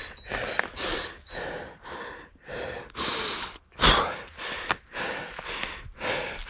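A runner breathing hard, fast gasping breaths about two a second, close to a head-mounted camera's microphone, with one longer, louder breath a little past halfway.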